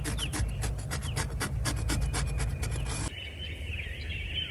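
Pencil sketching on a stretched canvas: a quick run of short scratching strokes, about six a second, that stops abruptly about three seconds in. Faint bird calls sound in the background.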